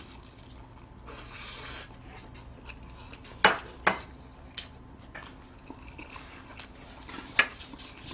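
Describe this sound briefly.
Close-miked eating sounds: slurping and chewing jjajang buldak noodles, with scattered short clicks of chopsticks on a bowl, and drinking from a plastic water bottle.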